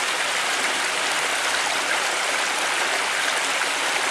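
Steady rushing of running water, an even hiss with no breaks.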